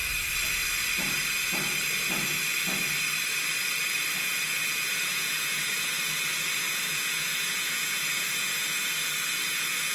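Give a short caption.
Compressed-air vacuum oil extractor hissing steadily as its airline drives the suction that draws warm engine oil out of a small diesel engine's sump.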